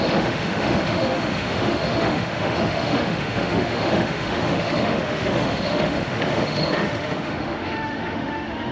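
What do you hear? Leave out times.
Welger small square baler at work baling straw behind a tractor.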